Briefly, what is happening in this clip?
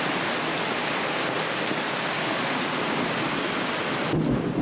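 Heavy rain and centimetre-sized hail pelting down on and around a sailboat's canvas canopy in a thunderstorm, a dense steady hiss.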